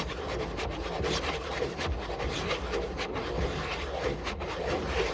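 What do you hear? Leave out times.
Rough rasping, rubbing noise broken by many irregular short crackles, over a steady low rumble.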